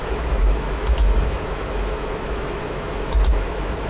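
Computer mouse clicking: a quick double click about a second in and another pair near the end, over a low rumble.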